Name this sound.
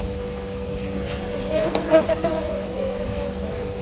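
insect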